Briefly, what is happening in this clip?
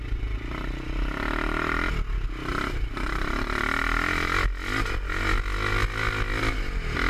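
350 BSA single-cylinder four-stroke scrambler engine revving hard and easing off again and again as it is ridden at racing speed, the pitch climbing and dropping with each burst of throttle. Clattering knocks from the bike over the bumps run through it.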